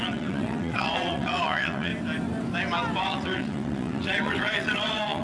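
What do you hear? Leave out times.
Indistinct talking by people near the race car, over a steady low engine drone.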